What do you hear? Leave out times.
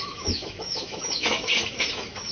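A bird chirping over and over.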